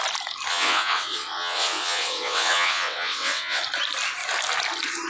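Wet squelching and squishing of roasted eggplant pulp being kneaded and mashed by hand with onion and chili, a steady run of small sticky crackles.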